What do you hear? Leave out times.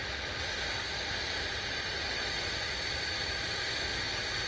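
Avro RJ100's four Honeywell LF507 turbofans running at taxi power: a steady jet whine with two high, even whistling tones over a broad rumble.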